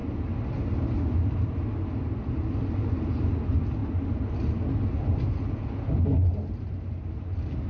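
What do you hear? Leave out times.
Steady low road and engine rumble of a road vehicle at highway speed, heard from inside the cabin.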